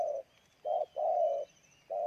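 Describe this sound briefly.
Spotted doves cooing.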